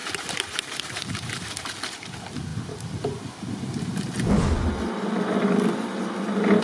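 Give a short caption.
Twin-shaft shredder grinding full plastic soda bottles, with crunching and cracking plastic as the bottles burst and the fizzy drink gushes and sprays out.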